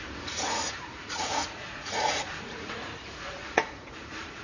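Aerosol can of silicone lubricant spraying through its straw nozzle onto a new wheel bearing in three short hisses. A single sharp click follows a little later.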